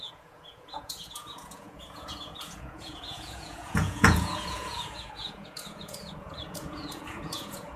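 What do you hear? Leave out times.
A knife scrapes the scales off small white fish in short, repeated strokes.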